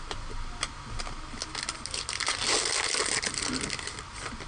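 Foil trading-card pack wrapper being torn open and crinkled, loudest about two and a half to three seconds in, with light clicks of cards being handled before it.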